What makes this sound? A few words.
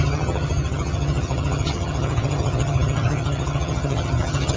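truck engine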